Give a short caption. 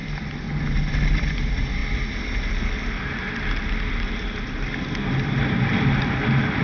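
Wind rushing over the microphone of a camera carried by a skier on a downhill run, with the hiss of skis sliding on snow.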